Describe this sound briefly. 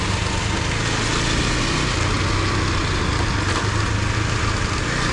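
Husqvarna Svartpilen 250's single-cylinder engine running steadily while riding, its pitch shifting a little now and then, over a steady rush of wind and road noise.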